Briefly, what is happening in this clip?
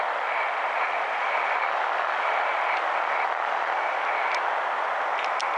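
Steady drone of a Diamond single-engine light aircraft's piston engine at take-off power, heard from a distance as it takes off and climbs away.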